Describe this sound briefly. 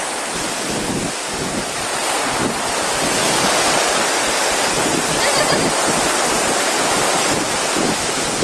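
Ocean surf breaking on lava rocks and sea-pool walls, with sea water spilling over a pool wall, as a steady rushing wash; wind buffets the microphone.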